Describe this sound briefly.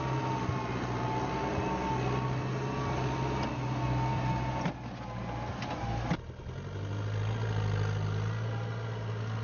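Diesel engine of a wheeled forestry tractor running steadily under load as it drags a log trailer through deep mud.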